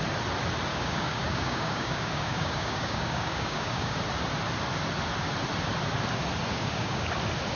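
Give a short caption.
Steady rushing of a mountain creek flowing over rocks.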